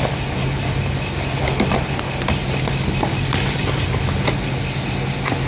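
Kraft-paper takeaway box being handled and its folded cardboard flaps opened: scattered light clicks and rustles, a few a second, over a steady low hum.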